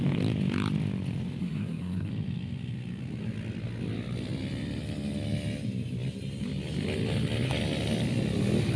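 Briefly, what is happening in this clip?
Motocross dirt bike engine being ridden hard round a dirt track, revving up and down through the gears.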